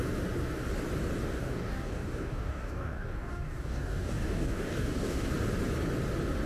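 Mediterranean surf breaking and washing over a pebble beach in a steady, unpitched wash, with wind rumbling on the microphone.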